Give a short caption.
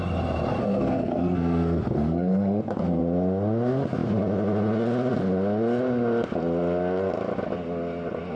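Several rally cars in turn, among them a VW Golf, a Ford Fiesta and a Mitsubishi Lancer, driven flat out past on a tarmac stage. Each engine's pitch climbs hard and drops repeatedly through gear changes and lifts, loud throughout.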